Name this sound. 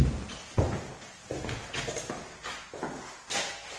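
footsteps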